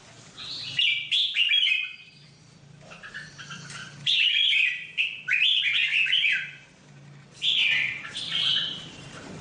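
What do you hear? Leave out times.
Red-whiskered bulbuls singing: one short, bright phrase of a few quick notes after another, with brief pauses between.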